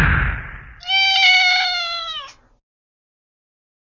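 Logo sting: a loud whoosh that fades over the first second, then a single drawn-out cat meow that drops in pitch at its end.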